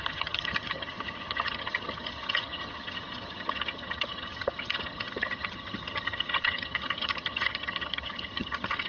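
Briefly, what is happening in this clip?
Underwater sound picked up through a camera's waterproof housing: faint hiss with scattered sharp clicks and crackles at an irregular pace, a few louder snaps among them.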